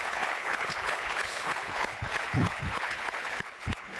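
Large audience applauding, with dense, steady clapping.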